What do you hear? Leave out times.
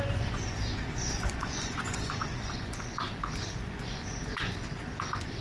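Budgerigars chattering in four loud, harsh bursts, with many small scattered clicks between as they peck seed from a hand.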